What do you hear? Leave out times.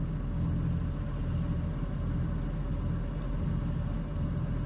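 A sailboat's auxiliary engine running steadily at low revs while the boat is manoeuvred into its slip.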